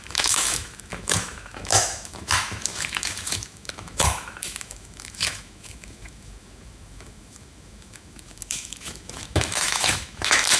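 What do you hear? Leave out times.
Hands squeezing, stretching and poking slime, with air pockets popping and crackling in sharp, irregular clicks.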